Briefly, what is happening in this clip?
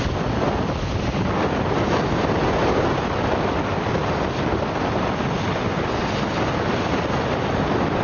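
Gusty wind buffeting the microphone, a loud steady rushing, mixed with surf breaking on the shore of a rough sea.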